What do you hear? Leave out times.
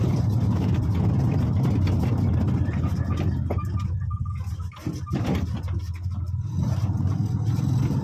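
Small motorcycle engine running steadily while riding along a road, a low hum under road and wind noise.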